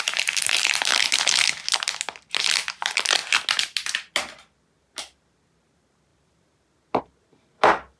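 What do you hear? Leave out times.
Soap packaging torn open and crinkled by hand in two long spells, with lighter rustling between, ending as a cardboard soap box's flap is pulled open.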